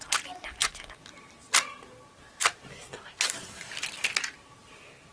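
A series of irregular sharp clicks and knocks, about eight or nine in all, the loudest about one and a half seconds in.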